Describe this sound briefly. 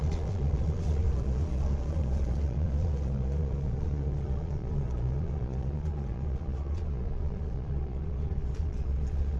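Wright Eclipse Gemini double-decker bus, a Volvo B7TL, heard from inside the lower deck while under way.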